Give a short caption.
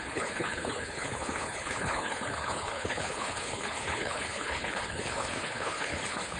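A wooden house burning fiercely: a steady rush of flame with constant crackling and popping.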